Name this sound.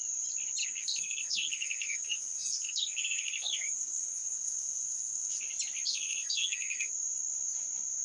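birds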